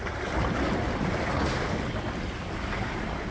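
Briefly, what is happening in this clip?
Ocean waves washing against rocks at the water's edge, a steady rush, with wind buffeting the microphone and a few short thumps.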